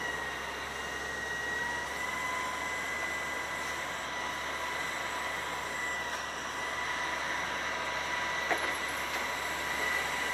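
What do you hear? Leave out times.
Grapple truck's hydraulic knuckle-boom loader working with the truck running: a steady high whine over a constant mechanical noise, with scattered clicks and knocks.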